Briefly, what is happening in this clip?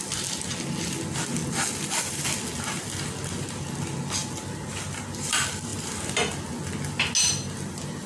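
Dosa batter sizzling steadily in a non-stick frying pan while a metal spoon scrapes and taps on the pan, folding the dosa over its filling and pressing it flat.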